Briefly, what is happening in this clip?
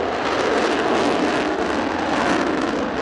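Mitsubishi F-2A fighter's General Electric F110 turbofan running at full afterburner on the takeoff roll: a loud, steady jet rush.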